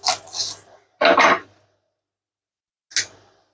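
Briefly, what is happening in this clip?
A chef's knife cutting through a partly frozen quail on a wooden cutting board, and the bird being pressed flat: a run of short knocks and crunches of blade, bone and board.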